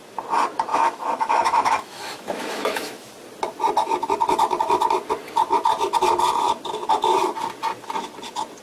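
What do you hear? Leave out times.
Knife blade scraping along the edge of a metal lathe-spindle thrust ring in runs of quick, rasping strokes with short pauses between them. It is scraping off a dried deposit left by the spindle oil.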